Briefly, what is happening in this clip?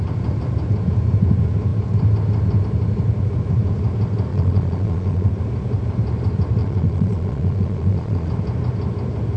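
The Cummins ISL9 diesel engine of a 2010 NABI 40-foot suburban transit bus running at a steady, even pitch, heard from inside the bus.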